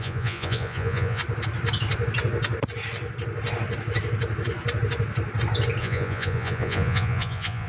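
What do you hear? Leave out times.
An engine idling steadily with a fast, even pulse, the loudest sound throughout.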